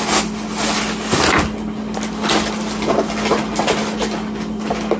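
Plastic grocery bag rustling and packages being handled as groceries are taken out, with a louder rustle about one and a half seconds in, over a steady hum.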